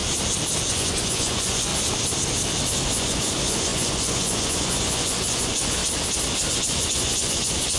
Cicadas sound, Traffic Sound
Zoom H2n MS+XY